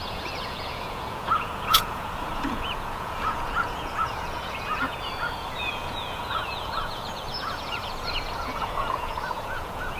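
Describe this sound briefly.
Wild turkey gobbler gobbling.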